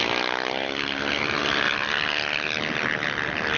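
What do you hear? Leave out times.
Single-cylinder 250 and 450 cc dirt bike engines racing, several bikes revving hard and easing off in turn as they pass. Their pitches overlap, rising and falling throughout.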